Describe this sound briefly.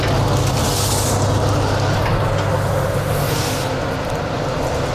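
Automatic pouch packing machine running while it packs cumin seeds.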